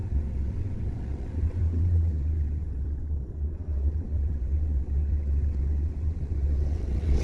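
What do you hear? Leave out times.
Low, steady rumble of a car's engine and tyres heard from inside the cabin while driving slowly.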